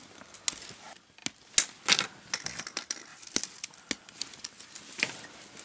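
Rustling and irregular small clicks of gloved hands handling wires and a small sensor on a PVC pipe frame, with a couple of louder clicks about one and a half seconds in.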